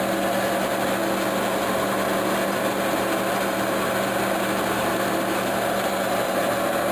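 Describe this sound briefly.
Metal lathe running under power, its chuck spinning a bar while it is turned down: a steady machine hum with an even hiss.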